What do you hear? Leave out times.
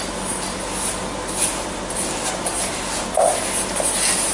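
Silicone spatula scraping a thick almond paste out of one bowl into a stainless-steel bowl of meringue: soft scraping with two light knocks against the bowls.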